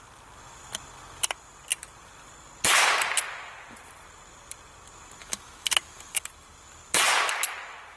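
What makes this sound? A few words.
rifle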